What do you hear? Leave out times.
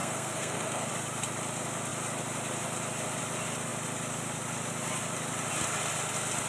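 Small 6.5 hp single-cylinder engine running steadily under load, driving a feed chopper and grinding mill, with a dense steady hiss of material being ground into fine meal.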